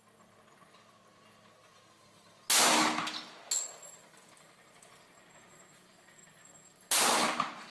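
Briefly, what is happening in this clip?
Kimber Eclipse .45 ACP pistol firing single shots.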